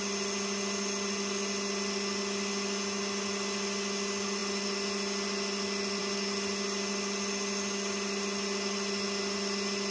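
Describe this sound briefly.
Hafco AL960B bench metal lathe running steadily at speed, a constant hum with a thin high whine, as an aluminium flywheel spins in the chuck and its face is sanded by hand.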